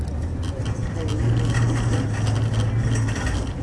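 Grocery shopping cart being pushed: a steady low rumble from the wheels with light metal rattles and clinks. The rumble stops near the end.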